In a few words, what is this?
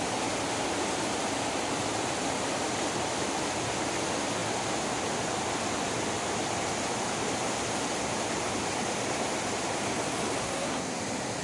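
waterfall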